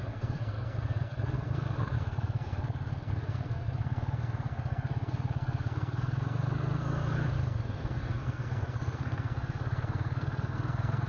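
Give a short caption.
Motorcycle engine running steadily while the bike is ridden along.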